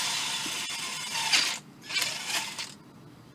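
Power drill boring through a metal plate: a steady run that stops about one and a half seconds in, then a shorter second burst, followed by a few light clicks near the end.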